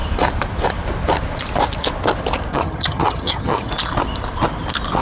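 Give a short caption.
A person chewing crunchy raw vegetables with his meal.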